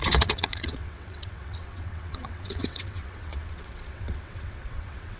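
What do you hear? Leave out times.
Squirrels scrabbling at a hanging tube seed feeder.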